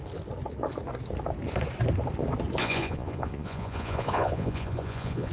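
A pot of soup bubbling with a steady low rumble while a metal ladle pushes cabbage leaves down into the broth, giving a few short clinks and splashes, the loudest about two and a half seconds in.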